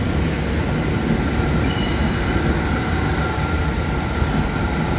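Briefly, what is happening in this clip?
Southern class 377 Electrostar electric multiple unit moving slowly through a station platform. The wheels on the rails make a steady rumble, with faint high-pitched wheel squeal.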